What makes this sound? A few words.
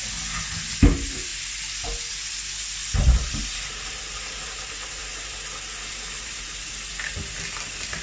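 water tap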